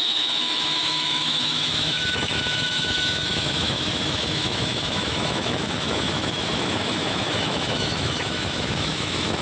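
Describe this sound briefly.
HC-9700 soft-forming edge banding machine running unloaded, a steady motor hum with a high whine.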